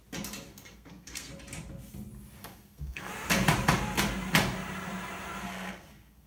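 Knocks and rattles from a sliding closet door and its roller hardware being handled and adjusted on its track, with a loud cluster of knocks about three and a half to four and a half seconds in.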